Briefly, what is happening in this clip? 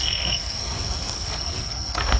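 A steady high-pitched insect drone, crickets in the bush.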